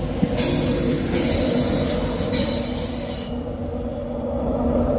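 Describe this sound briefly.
LNER InterCity 225 train of Mark 4 coaches, propelled by Class 91 electric locomotive 91114, rolling past with a steady low rumble.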